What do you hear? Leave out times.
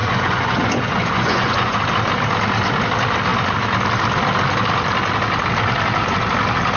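Outboard motor running steadily.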